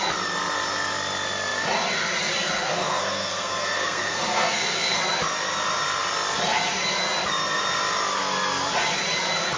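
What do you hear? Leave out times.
Dyson V15 cordless stick vacuum running at a steady high whine while its brush head is worked back and forth over a quilted fabric pet mat, lifting cat hair.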